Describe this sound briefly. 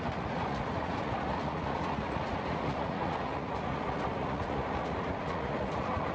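Steam-powered mill machinery running.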